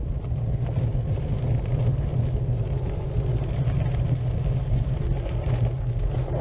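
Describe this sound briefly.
Loud, steady wind rumble and buffeting on a handlebar-mounted camera as a cyclocross bike is ridden fast over a dirt and gravel track, with tyre noise and a few faint rattles from the bike.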